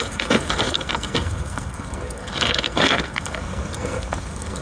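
Footsteps crunching on the gravel ballast of a railway track: scattered small crunches and clicks, with a louder crunching step about two and a half seconds in.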